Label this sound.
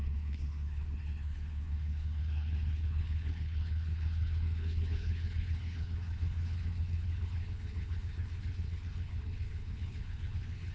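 locomotive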